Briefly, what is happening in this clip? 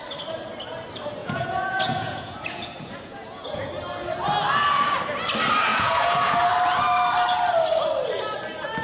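A basketball being dribbled on a hardwood gym court, with scattered knocks of play and voices of players and spectators in a large hall.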